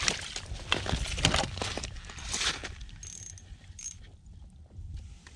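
A spinning reel and line being worked with irregular clicking and rustling while a hooked white bass is reeled in, over a steady rumble of wind on the microphone.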